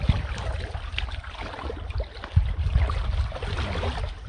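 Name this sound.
water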